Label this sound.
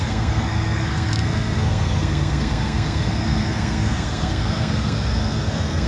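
traffic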